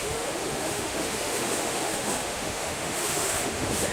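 Small ocean waves washing steadily onto a sandy beach, with wind on the microphone.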